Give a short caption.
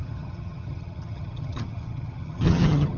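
An old car rolling off a tilted car-trailer ramp.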